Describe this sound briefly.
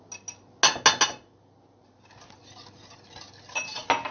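Wire whisk clinking and scraping against a stainless steel pot, beating cornstarch into egg yolks, sugar and milk.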